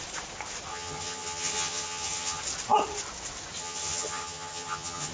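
A harnessed sled dog gives one short, high bark about two and a half seconds in, amid faint scattered clicks and scuffles from the pack moving around.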